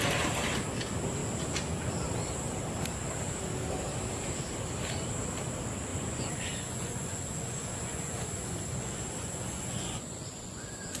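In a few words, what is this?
insects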